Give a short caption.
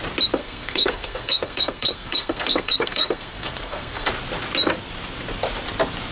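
Singer Patchwork 7285Q computerized sewing machine. First comes a quick run of short high beeps and clicks from its stitch-selection buttons.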